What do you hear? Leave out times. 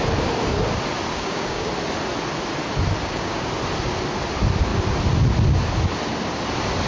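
Hurricane-force wind and driving rain: a loud, steady rush.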